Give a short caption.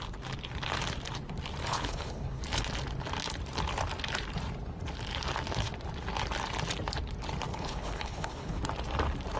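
Clear slime mixed with snowflake-shaped sequins being squeezed, stretched and kneaded by hand. It gives an irregular, steady stream of crunchy crinkling crackles as the sequins rub and fold together.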